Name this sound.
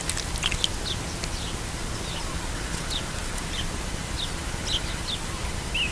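bird splash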